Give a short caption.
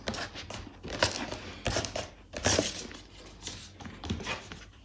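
Cardboard rustling and scraping as a printed card sleeve is slid off a cardboard gift box, with a few short knocks as the box is handled.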